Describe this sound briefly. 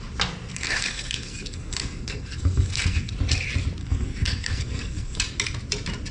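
Irregular metallic clinks and clatter of tools and brake parts being handled, over a low steady rumble.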